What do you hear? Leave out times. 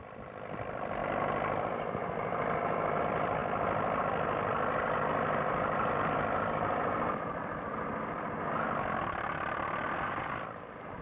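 A vehicle engine running steadily.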